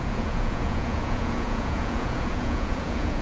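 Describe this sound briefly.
Steady road noise heard inside a moving vehicle on a wet motorway: tyres hissing on wet asphalt over a constant engine drone.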